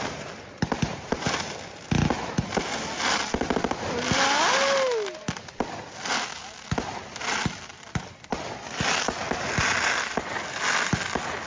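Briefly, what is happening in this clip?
Aerial fireworks bursting overhead.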